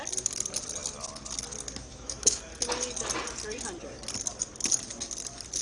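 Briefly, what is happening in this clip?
Clay poker chips clicking and clattering as players riffle, stack and bet them at the table, many small sharp clicks throughout, with faint table talk underneath.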